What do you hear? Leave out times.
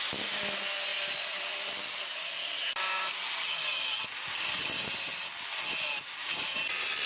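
Angle grinder with abrasive discs grinding a steel cleaver blade, a loud high-pitched rasp of disc on steel.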